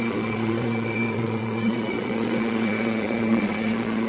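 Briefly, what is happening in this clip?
Kirby Sentria upright vacuum cleaner running over shag carpet: a steady motor hum with a high whine on top, the hum dipping briefly in pitch a few times.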